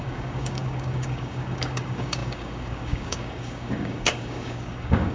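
Scattered small clicks and taps of a rubber band and thin plastic flagpole being handled against a bicycle frame tube as the band is wrapped to hold the pole, with a sharper click a little past four seconds in and a duller knock near the end. A steady low hum runs underneath.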